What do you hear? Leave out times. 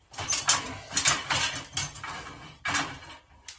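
Knipex plier wrench tightening a Robertshaw gas valve onto a threaded steel pipe nipple, giving a string of short, uneven grating strokes of metal on metal as the valve is turned down on the threads.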